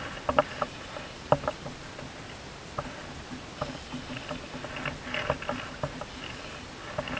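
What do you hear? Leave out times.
Fishing reel being cranked in spurts, a fast ticking whir, as a hooked snapper is wound in. A few sharp clicks and knocks come against a low background hiss.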